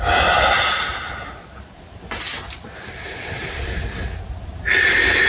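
A man breathing slowly and deeply while sitting in an ice bath: three long breaths, the last one the loudest.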